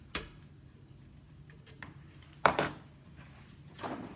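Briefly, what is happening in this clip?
Small tools handled on a wooden workbench: a sharp click.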